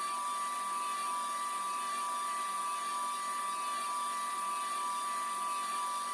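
Table saw running with a steady high-pitched whine while its blade trims the edge of a plywood disc turned by hand against it. The whine jumps up in pitch just after the start and drops back near the end.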